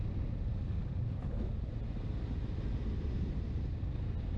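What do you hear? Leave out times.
Motorcycle engine running while riding along a dirt road, with wind noise on the microphone.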